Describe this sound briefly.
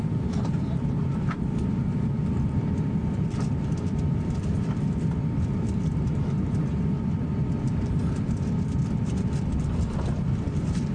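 Cabin noise of an Airbus A350-900 taxiing: a steady low rumble from the idling Rolls-Royce Trent XWB engines, with a thin steady whine running through it.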